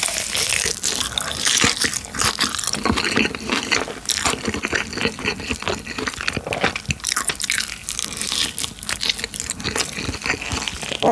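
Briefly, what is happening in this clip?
Close-miked eating of BHC rosé-sauce fried chicken topped with melted jelly.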